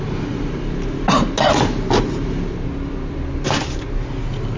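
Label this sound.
handling noise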